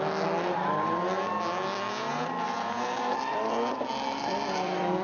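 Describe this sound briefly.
Several drift cars sliding with engines revving hard, their engine notes rising and falling over one another.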